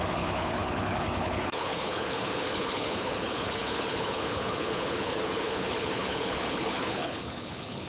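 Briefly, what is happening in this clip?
Mammut VM7 single-needle lockstitch quilting machine running, a steady dense mechanical noise mixed with the hum of the mill floor.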